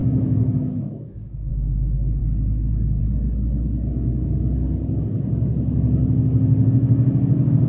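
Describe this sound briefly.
Diesel truck engine heard from inside the cab while driving.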